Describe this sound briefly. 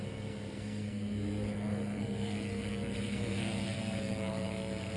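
Walkera V450D01 electric RC helicopter in flight: its motor and rotor hum keeps rising and falling in pitch as it is thrown through aerobatic manoeuvres.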